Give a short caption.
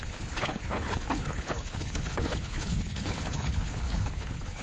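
Mountain bike rolling down a dirt trail: wind buffeting the microphone and tyre noise, with frequent small knocks and rattles from the bike over bumps and roots.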